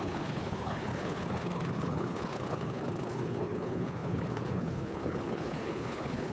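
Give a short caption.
Classic motor scooters riding past with their small engines running.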